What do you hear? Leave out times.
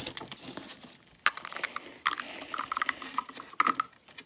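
Small plastic toy figures and a plastic toy camera being handled and set down on a play surface: a few sharp taps and clicks.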